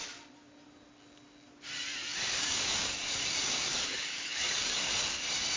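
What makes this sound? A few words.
toy motor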